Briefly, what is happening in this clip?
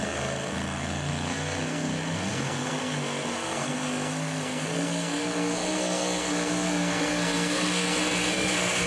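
Modified two-wheel-drive pulling truck's engine running flat out under load as it drags the sled down the track. Its pitch rises slowly and it grows louder.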